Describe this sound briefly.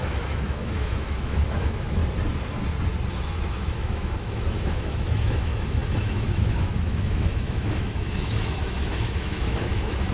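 Norfolk Southern freight train's open-top hopper cars rolling past at close range: a steady, loud rumble of steel wheels on rail with clickety-clack over the rail joints.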